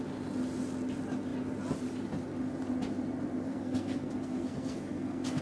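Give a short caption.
Steady low hum of a Roslagsbanan X10p electric train standing at a platform, heard from inside the carriage, with a few faint clicks.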